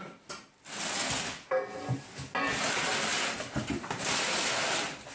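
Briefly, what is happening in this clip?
Stainless exhaust downpipes clank as they are set down on a concrete floor, a sharp metallic knock with a brief ring.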